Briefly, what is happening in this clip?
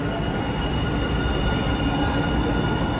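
Light rail train moving through an underground station.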